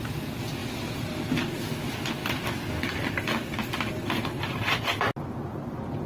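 Fresh soda fizzing and crackling over ice in a glass: a growing run of sharp little pops and clicks that stops suddenly about five seconds in.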